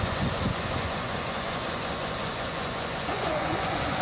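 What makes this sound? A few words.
train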